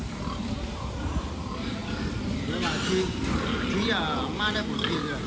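Pigs grunting in a crowded pen over a steady low rumble, with a few higher calls that bend up and down from about two and a half to four and a half seconds in.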